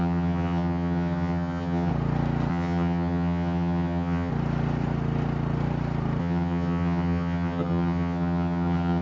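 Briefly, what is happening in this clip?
Small gasoline engine of a log splitter running steadily at a constant speed.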